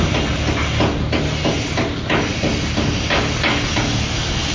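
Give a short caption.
Shipyard noise: a steady low engine or machinery hum.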